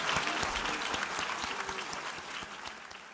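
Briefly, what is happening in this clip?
Audience applauding.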